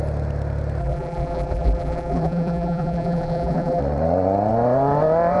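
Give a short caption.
Motorcycle engine idling steadily through its exhaust.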